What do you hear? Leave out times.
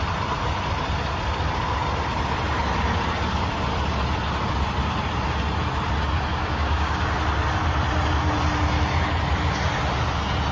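Cummins X15 diesel engine of a Peterbilt 389 semi tractor idling steadily.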